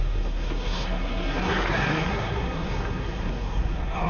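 A motor scooter passing close by the car: its engine noise swells to a peak about two seconds in and fades away. Underneath is the steady low hum of the car's own engine, heard from inside the cabin.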